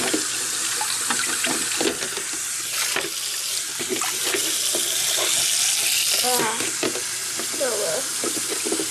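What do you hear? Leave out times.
A tap running into a bathroom sink while a plastic Lego base plate is rinsed and rubbed under the stream, with frequent small clicks and knocks of the plate.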